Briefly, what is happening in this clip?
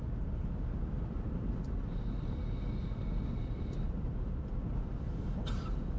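Steady rumble of a car driving on a snow-covered road, heard from inside the cabin: tyre and road noise with the engine underneath.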